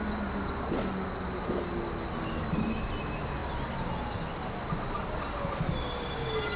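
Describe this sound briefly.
DB Intercity 2 double-deck electric multiple unit (Stadler KISS) braking into a station.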